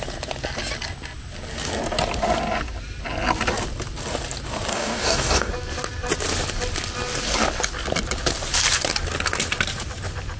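Dry leaf litter and twigs crackling and crunching faintly under the tyres of a 1/10-scale Element RC Enduro Trailrunner crawler as it creeps down a steep rock, with a few sharp clicks near the end.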